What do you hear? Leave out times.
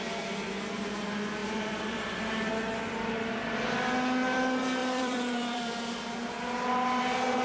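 Several Junior TKM racing karts' 100cc two-stroke engines running together at race speed, a high, buzzing drone whose pitch keeps rising and falling as the karts lap the circuit.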